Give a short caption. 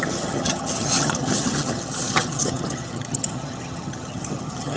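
Maine Coon cats crunching freeze-dried chicken treats: faint, scattered crunches and clicks over a steady low hum.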